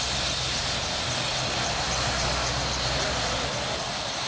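Steady drone of engines with a low rumble and constant noise, the sound of vehicles running at an interstate wreck scene.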